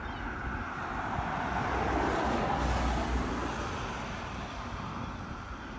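A passing road vehicle: its noise swells to a peak about one and a half to two and a half seconds in and then slowly fades away.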